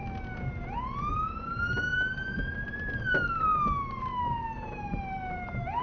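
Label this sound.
siren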